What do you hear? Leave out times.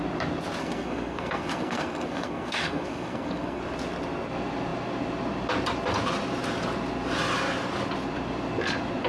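Kitchen work sounds: scattered clicks and knocks of dishes and containers being handled.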